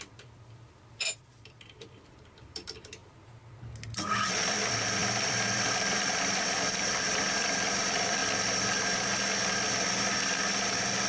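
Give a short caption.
A few clicks and knocks as a drill bit is fitted into a drill press chuck.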